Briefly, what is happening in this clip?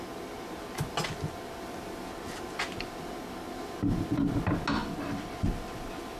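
Light clicks and knocks of metal parts being handled and fitted together on a Sanford SG benchtop surface grinder's vertical column during reassembly.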